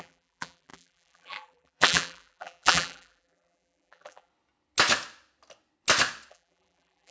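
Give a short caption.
18-gauge brad nailer firing brads to pin wainscoting strips to the wall.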